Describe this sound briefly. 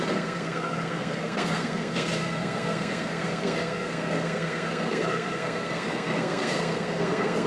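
A KiHa 185 diesel railcar running along the track, seen and heard from just behind the driver's window. Its engine and running gear make a steady drone, broken by irregular sharp clicks of the wheels over rail joints.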